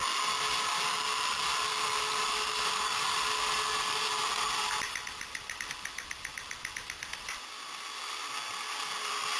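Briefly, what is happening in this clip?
Small electric motor and gearing of a battery-operated tin toy astronaut on a wired remote, whirring steadily.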